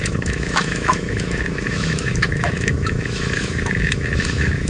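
Shimano Ocea Jigger conventional jigging reel being cranked against a hooked fish on a bent rod, giving a steady low purr with a faint whine and a few light clicks.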